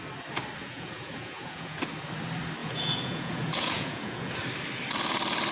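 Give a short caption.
Pneumatic air hammer with a bead-breaker bit, hammering on a tyre bead to break it loose from the steel rim. It runs in bursts.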